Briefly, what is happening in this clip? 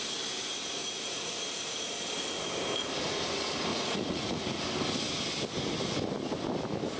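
Lisbon Remodelado tramcar running on street rails close below: a steady rumbling rush of wheels and running gear.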